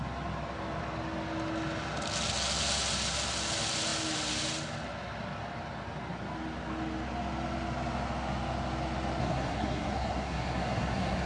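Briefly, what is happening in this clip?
Komatsu PC78 excavator's diesel engine running steadily under work.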